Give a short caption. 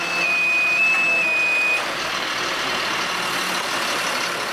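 Outrigger warning alarm beeping steadily as the bucket truck's hydraulic outriggers move, over the 2005 Ford F-750's engine running with the PTO engaged to drive the hydraulics.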